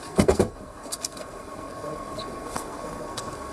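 Hands rummaging through cables and odds and ends in a plastic crate: a short clatter about half a second in, then a few light clicks. A thin steady high tone runs underneath.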